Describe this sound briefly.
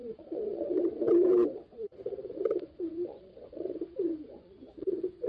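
A sequence of animal calls.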